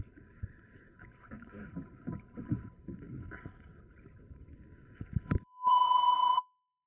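A loud, steady test-tone beep of a TV colour-bars card, lasting under a second near the end and cutting off abruptly into silence. Before it, quieter knocks and water sounds from the wooden outrigger boat.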